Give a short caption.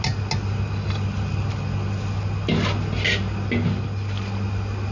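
Metal utensils clinking and clanking against a stainless steel cooking pot over a steady low hum.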